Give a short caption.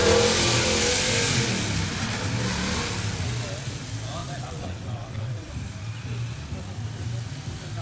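A motorcycle engine revving up and down over and over as the bike accelerates and brakes through a tight cone slalom.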